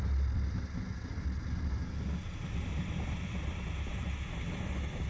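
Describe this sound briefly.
Honda CB500X parallel-twin motorcycle cruising steadily at about 55 km/h, heard from the rider's seat as a low rumble of engine and wind buffeting the microphone.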